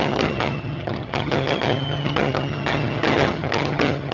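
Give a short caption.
Fireworks going off overhead in a dense, irregular stream of bangs and crackles.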